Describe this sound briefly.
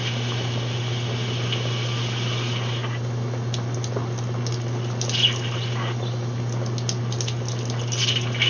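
Steam flowing through a wavy clear hose rig that holds water in its low spots: a steady hiss over a low hum.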